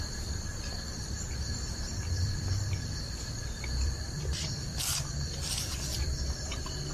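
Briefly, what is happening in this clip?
Night insects trill steadily in two high, even bands, over a low rumble.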